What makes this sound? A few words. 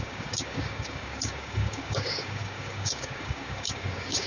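paper handling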